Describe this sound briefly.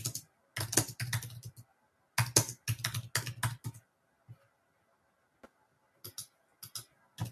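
Typing on a computer keyboard.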